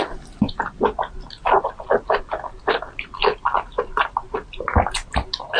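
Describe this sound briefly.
Close-miked wet eating of a giant raw oyster.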